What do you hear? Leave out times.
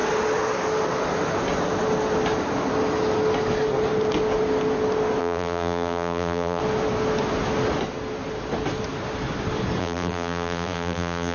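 Siemens Desiro Class 450 electric multiple unit running in and braking to a stop.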